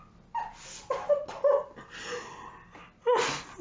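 A person laughing in short, breathy bursts, the loudest near the end.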